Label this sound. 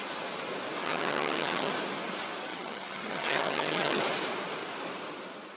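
ocean waves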